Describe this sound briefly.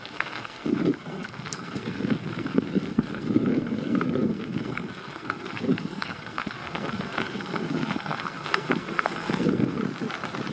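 Bicycle tyres rolling over a crushed-gravel trail, a steady crunching hiss.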